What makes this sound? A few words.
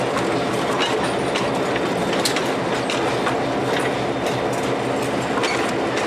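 diesel locomotive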